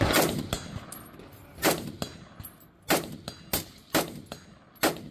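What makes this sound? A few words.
rifle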